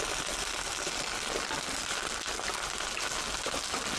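Beef intestines frying on a hot iron pan: faint sizzling with scattered small crackles.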